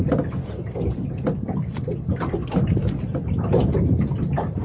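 Gusty wind rumbling on the microphone, with irregular light ticks and slaps scattered through it.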